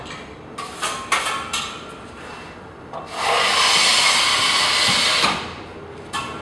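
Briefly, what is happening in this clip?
Steel drywall trowel drawn along a wet, freshly coated flat joint in two long scraping strokes, tipping the joint compound smooth and taking out its air bubbles.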